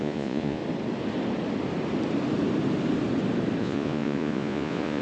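Steady rush of surf washing onto the beach, rising and falling slightly.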